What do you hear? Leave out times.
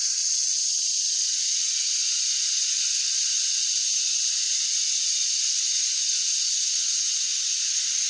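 Crickets and other night insects singing in a steady, high-pitched chorus, with fainter calls wavering beneath it.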